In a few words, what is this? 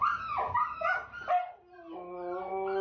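dog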